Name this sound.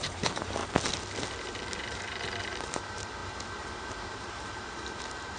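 dirt handling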